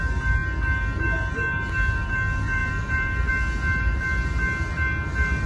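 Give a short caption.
Amtrak passenger train led by a Siemens Charger diesel locomotive approaching slowly, heard as a steady low rumble. Several steady high tones sound over it throughout.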